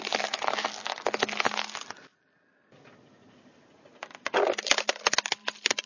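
A car tyre rolling over broccoli, the stalks and florets crunching and snapping in a dense run of cracks for about two and a half seconds. After a short lull, the tyre crushes a plastic food container, which cracks and crackles for about two seconds.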